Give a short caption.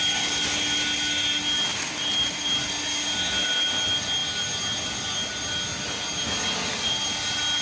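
Hart 40-volt brushless turbo fan leaf blower running at speed: a steady rush of air with a high whine.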